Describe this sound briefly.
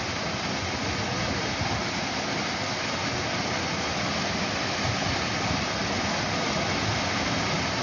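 Small waterfall running steadily down a rock face: a continuous, even rush of falling water.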